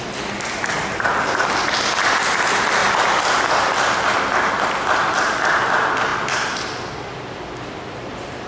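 Audience clapping, swelling about a second in and dying away after about seven seconds.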